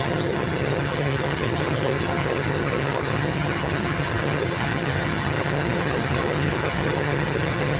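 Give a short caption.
Mushrooms and carrots steaming and sizzling in a covered wok over the stove's flame, a steady rushing noise.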